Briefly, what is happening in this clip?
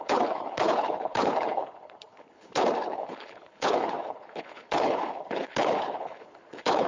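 Ten 9mm shots from a Wilson Combat EDC X9 pistol fired while the shooter walks.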